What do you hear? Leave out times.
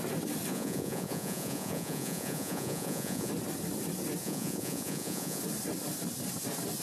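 Steam locomotive hauling a train, heard from a carriage window close behind: a steady hiss of steam and exhaust over the rattle of wheels on the track.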